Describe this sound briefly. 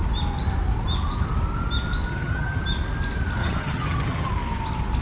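An emergency-vehicle siren wailing.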